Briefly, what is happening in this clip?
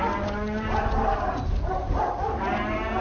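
Cattle mooing: several long, overlapping moos over a steady low rumble.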